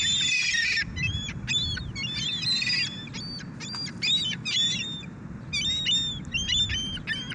Mont Royal old port, Zoom MH-6 and Nw-410 Stereo XY